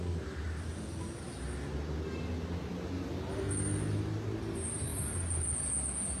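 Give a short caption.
Street traffic: several cars driving through an intersection, their engine sound swelling and fading as each one passes.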